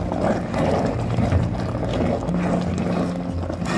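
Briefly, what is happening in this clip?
Thick ambarella chutney syrup bubbling and spluttering as it simmers in a pot, stirred with a wooden spoon.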